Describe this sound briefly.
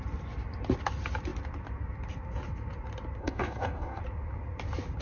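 Rummaging through bags and containers.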